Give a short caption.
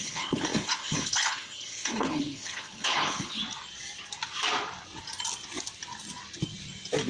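Irregular clanks, knocks and scrapes of pipe and tools being handled at a bore-well head: a handful of sharp strikes, some trailing off in a short rasp.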